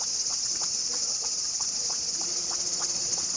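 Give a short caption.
Loud, steady, high-pitched drone of insects, with a cat lapping water from a plastic bucket underneath.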